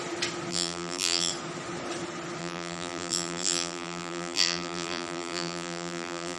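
Butcher's knife and tools knocking and clinking against meat, bone and the cutting surface while a beef hind quarter is broken down: about half a dozen short sharp knocks, the loudest nearly four and a half seconds in, over a steady hum.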